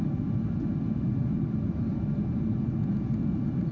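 Airliner cabin noise in cruise: a steady low rumble of the engines and airflow, with a faint steady whine above it.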